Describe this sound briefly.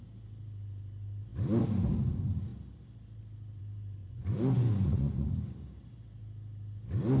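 Ferrari F8 Spider's 3.9-litre twin-turbo V8 being free-revved while parked.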